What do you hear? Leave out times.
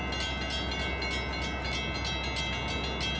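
Diesel engine of a Metra SD70MACH locomotive running steadily at low throttle, a constant rumble with a few held whining tones over it.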